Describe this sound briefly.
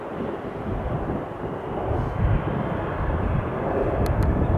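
Airbus A330-300 airliner's twin jet engines at takeoff thrust as it rolls down the runway and lifts off into the climb.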